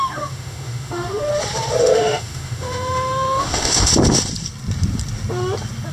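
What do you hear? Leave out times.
Bantam chickens calling.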